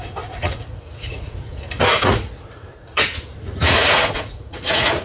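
Screwdriver, screws and chainsaw parts handled on a workbench: a few sharp clinks and knocks, then a louder scraping rub about four seconds in.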